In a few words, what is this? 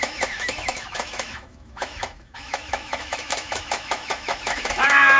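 clicking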